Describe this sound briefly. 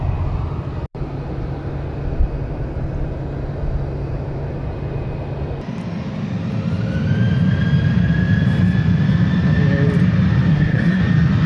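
Boeing 737-800's CFM56-7B turbofan engines running at taxi power: a steady jet rumble with a high whine.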